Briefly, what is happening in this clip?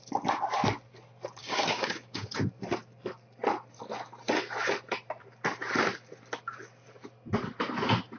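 Plastic shrink wrap and foil packaging of a Triple Threads baseball card box crinkling and tearing as the box is unwrapped by hand: irregular bursts of crackle and rustle, over a faint steady hum.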